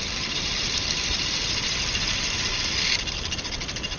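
Small battery-driven motor turning a K'nex plastic gearbox, a steady whir of spinning gears. About three seconds in, the whir drops and becomes a fast, fine clicking of plastic gear teeth.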